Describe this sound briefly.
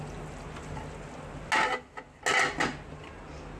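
Ladle clanking against a steel cooking pot of thick taro-root curry while it is stirred.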